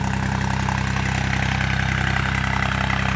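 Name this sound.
tractor engine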